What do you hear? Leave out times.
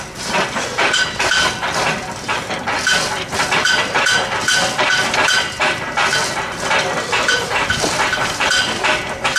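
Steel weight-stack plates and pin of a cable machine clinking and clanking against each other over and over as the stack is raised and lowered during cable pushdowns, each hit ringing briefly.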